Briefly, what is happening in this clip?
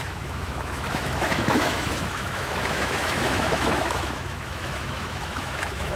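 Water washing along a moving boat, with a steady low engine hum underneath.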